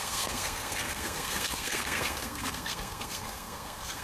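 Soft rustling of a Helinox Sunset camp chair's fabric seat, with light clicks and scrapes from its pole frame as the seat's pockets are slid onto the pole ends.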